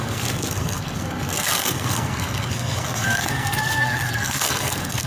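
Plastic bubble wrap crinkling and rustling as it is pulled off a metal detector's shaft, with a few sharper crackles about one and a half seconds in and again about four and a half seconds in.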